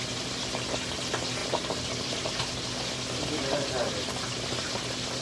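Coconut-milk stew of bamboo shoots and shrimp bubbling in a pot on the stove, a steady sizzling hiss with faint pops.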